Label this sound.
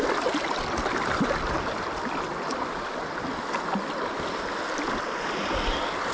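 kayak water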